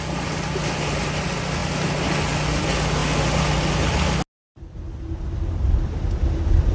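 Floodwater rushing past a vehicle, with the steady hum of its idling engine underneath and the rush growing louder. After a brief cut about four seconds in, a low rumble of the vehicle driving along a flooded road.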